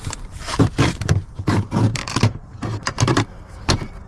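A string of sharp clicks and knocks inside a pickup truck's cab, from working at the fuse panel while hunting for the blown fuse behind a dead 12-volt outlet.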